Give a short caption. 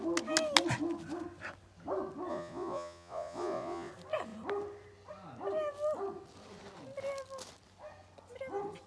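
A dog giving short, repeated barks and yips in quick clusters throughout, each call brief and at much the same pitch.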